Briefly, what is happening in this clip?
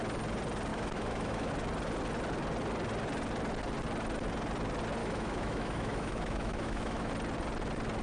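CH-146 Griffon helicopter hovering close overhead.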